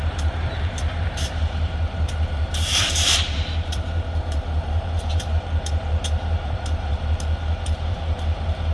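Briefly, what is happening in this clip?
Semi-truck driving past, its engine and tyres swelling to a peak and fading, over a low, steady, rhythmic engine throb.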